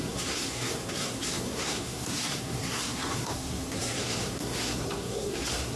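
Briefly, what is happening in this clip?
Rice toasting dry and brown in a frying pan, stirred with a plastic spoon.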